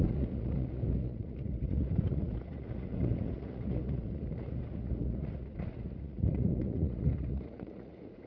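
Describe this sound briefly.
Wind buffeting the microphone and skis running over packed, groomed snow during a fast downhill run, a low rumble that swells into louder stretches and eases off several times.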